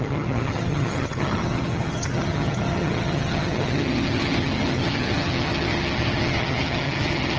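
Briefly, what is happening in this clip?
Freightliner fire-rescue squad truck's diesel engine idling steadily.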